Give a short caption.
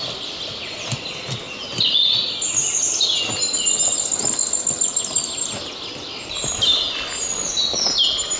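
Woodland birds singing.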